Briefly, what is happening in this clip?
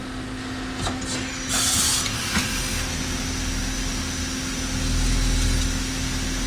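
Miyano LM-11 four-spindle CNC lathe starting a cycle.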